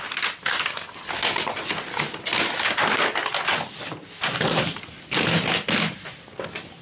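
Paper sheets rustling and crinkling as they are moved and shifted by hand, in irregular bursts with the loudest near the middle and again a little past five seconds in.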